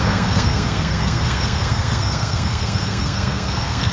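Outdoor garden ambience: a steady, thin high insect drone over a low steady hum, with faint rustles of hands pressing plants into potting soil in a wooden barrel planter.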